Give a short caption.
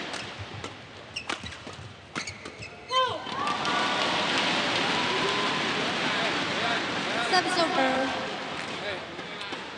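Badminton arena crowd: a steady din of spectator voices.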